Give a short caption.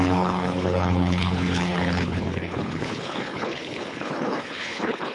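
Cessna O-2 Skymaster's two piston engines, one pulling and one pushing, at full power on the takeoff roll.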